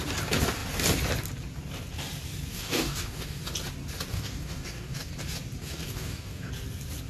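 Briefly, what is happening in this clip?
Close-up chewing and mouth sounds of someone eating French fries: irregular smacks and clicks.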